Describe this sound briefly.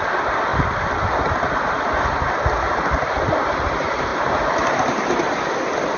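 1-inch-scale ride-on miniature train cars rolling along the track: a steady noise of steel wheels running on the rails, with an uneven low rumble underneath.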